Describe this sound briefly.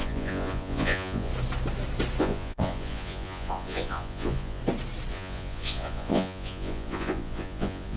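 Light, irregular taps, clicks and rustles of paper cards being handled and pressed onto a whiteboard, over faint room hum.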